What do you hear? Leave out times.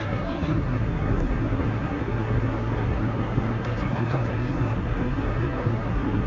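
Car driving at highway speed heard from inside the cabin: a steady low engine drone with road and tyre noise.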